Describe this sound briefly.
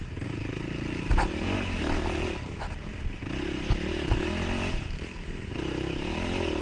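Engine of an off-road race machine under hard throttle.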